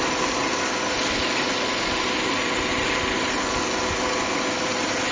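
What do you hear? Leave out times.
Steady machine hum of a pond aerator running, over a hiss of spraying water.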